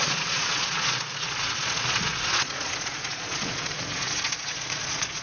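Chicken strips and green capsicum sizzling in oil and sauce in a non-stick frying pan on low heat, turned now and then with a spatula. The sizzle is a steady hiss.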